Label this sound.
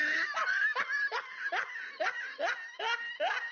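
laughter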